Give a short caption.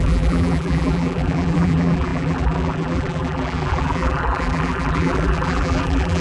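Road traffic on a busy city street.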